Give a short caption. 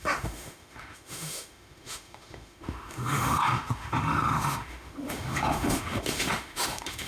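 French bulldog and English bulldog puppy play-fighting.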